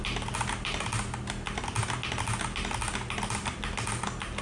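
Computer keyboard keys being pressed in quick, irregular clicks as hash marks are typed at the start of line after line of a text file.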